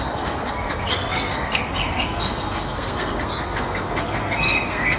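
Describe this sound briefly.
Great spotted woodpecker nestling calling from its nest hole: a persistent run of short, high calls repeated again and again, over a steady background hiss.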